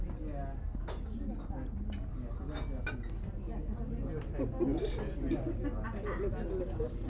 Busy Cafe, Ledbury, Herefordshire, UK - Busy Cafe
Lunch time in a busy cafe. It is warm and we are eating outside in the courtyard.
MixPre 6 II with 2 x Sennheiser MKH 8020s. My home made windjammer is mistaken for a dog under the table, the third time this has happened.
15 October 2021, 12:19